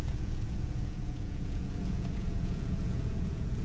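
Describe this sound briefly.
Cockpit noise of a twin-engine Cape Air Cessna landing.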